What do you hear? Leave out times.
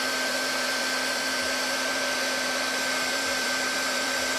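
Hot-air plastic welding gun's blower running steadily as the speed tip lays HDPE welding rod into an inside seam: a constant airy whir with a steady hum.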